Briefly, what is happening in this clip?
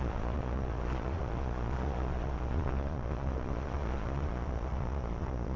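A vehicle running steadily, a continuous low rumble of engine and road noise.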